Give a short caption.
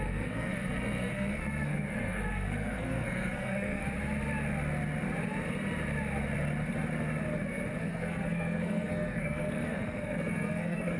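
Off-road competition buggy's engine running hard under load through mud, its pitch rising and falling as the throttle changes.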